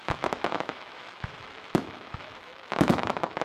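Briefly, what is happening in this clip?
Starmine fireworks barrage: rapid shell launches and aerial bursts, one after another.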